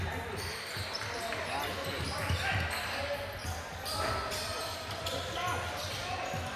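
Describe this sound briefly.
Basketball dribbled and bouncing on a gym's hardwood floor amid continuous spectator chatter and calls, echoing in a large hall.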